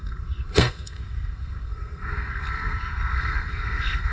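A single air rifle shot, one sharp crack about a second in. From about two seconds in, birds call steadily.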